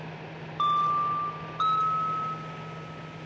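Fire dispatch two-tone page heard through scanner radio audio. A steady tone sounds for about a second, then a slightly higher tone is held for about two seconds and fades, over radio hiss and a steady low hum.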